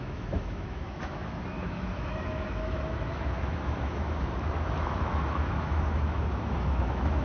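Steady low rumble of city street traffic, growing a little louder toward the end, with a faint brief thin tone about two seconds in.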